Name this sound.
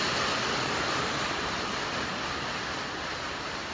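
rain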